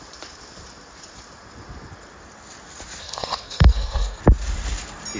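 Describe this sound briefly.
Wind buffeting the microphone in irregular gusts.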